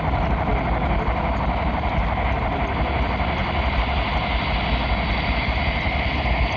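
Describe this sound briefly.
Steady rolling rumble and rattle of an HO-scale model train on the track, picked up up close by a camera riding on a flatcar pushed by a model diesel locomotive.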